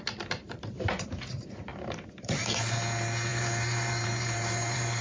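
Small plastic clicks and taps as the toy robot head's cam and eye mechanism is handled with its motor stopped, then a sharp click about two and a half seconds in and the kit's small electric motor starts up, running with a steady hum.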